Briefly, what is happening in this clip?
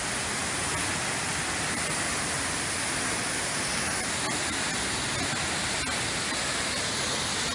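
Tall waterfall plunging into a pool.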